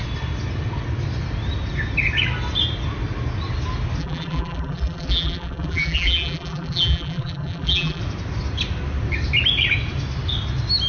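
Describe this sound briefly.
Caged Oriental magpie-robin singing.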